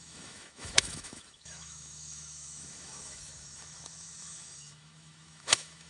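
Two golf iron shots struck off turf. About a second in, a club swishes through the air and hits the ball with a sharp crack; this 'whoosh' right before contact is what the players listen for as the sign of a well-timed strike. A second sharp strike comes a little under five seconds later.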